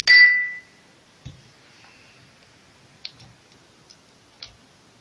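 A spoon clinks once against a hard dish with a brief ringing tone, then taps faintly a few times as it presses quince paste into a silicone mould.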